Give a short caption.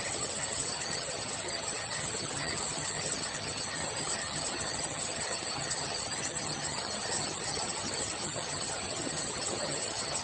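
Steady chorus of singing insects: a continuous high-pitched trill that does not let up, with a fainter lower pulsing chirp in the first part.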